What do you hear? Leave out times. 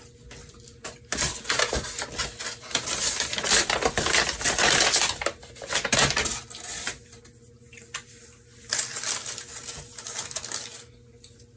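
Close-up mukbang eating sounds: biting into and chewing corn on the cob.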